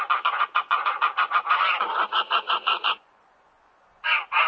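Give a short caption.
Goose honking.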